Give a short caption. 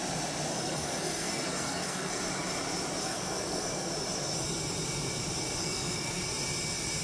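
F/A-18 Hornet jet engines whining at taxi power.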